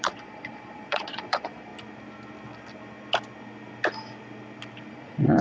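A few scattered computer keyboard keystrokes and clicks, single taps and short pairs with pauses of a second or more between them, over a faint steady hum.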